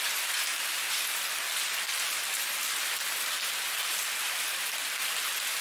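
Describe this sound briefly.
Steady rain falling: a continuous even hiss with scattered sharp drop taps throughout.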